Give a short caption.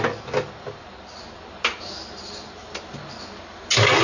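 Kitchen mixer grinder running with a steel jar of wet green chutney. Clicks and knocks as the jar is set on the base come first.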